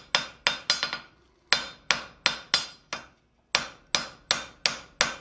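Hand hammer striking a hot steel bar on an anvil, about three blows a second in three runs broken by two short pauses, each blow with a brief metallic ring. This is the end of a small mortice drift being forged down and squared up.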